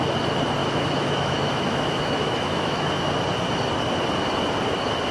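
Night insect chorus: a steady high-pitched insect drone with a faint, regularly pulsing chirp above it, over the even rush of a distant river.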